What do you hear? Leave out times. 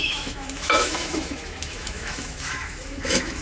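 Wooden spatula stirring chunks of beef in masala inside a clay pot, scraping round the pot with a faint sizzle underneath and several sharp knocks of the spatula against the pot's rim.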